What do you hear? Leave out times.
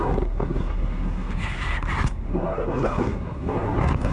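Zipper and rustling of a delivery bag being opened and handled.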